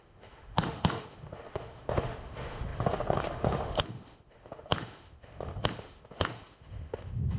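Handgun shots from a competitor working through a practical pistol stage. The shots come singly and in quick pairs, with pauses while the shooter moves between them.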